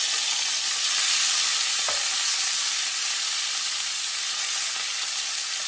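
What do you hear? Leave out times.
Marinated chicken thigh pieces sizzling in hot oil in a smoking-hot wok, stirred with a wooden spatula that clicks against the pan now and then. The sizzle slowly fades.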